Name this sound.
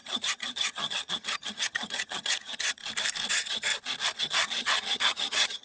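hand saw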